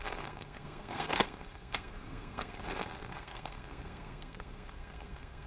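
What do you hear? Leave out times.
Cling film wrapped around a beaded-wire tree's branches crinkling and rustling as the tree is handled.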